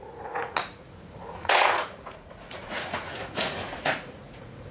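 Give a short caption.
Wooden balls rolling on a wooden marble run: separate knocks as balls hit the wooden blocks.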